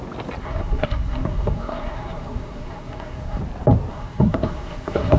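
Kayak paddle dipping and pulling through the water in short strokes, with small splashes and knocks against the kayak; one sharper knock about three and a half seconds in.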